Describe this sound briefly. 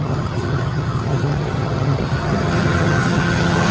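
A motor vehicle drives past close by.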